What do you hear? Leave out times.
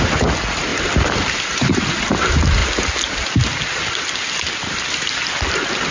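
Steady rain falling, a fine even hiss with scattered drop ticks, with a few irregular low thumps of footsteps as someone walks along a wet trail.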